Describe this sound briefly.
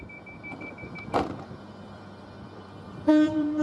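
Train door-closing warning.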